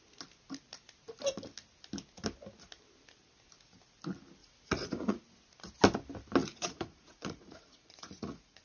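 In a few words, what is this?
toy figures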